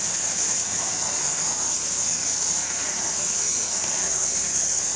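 Cummins Big Cam inline-six diesel idling steadily, heard from inside the truck's cab, over a steady high hiss.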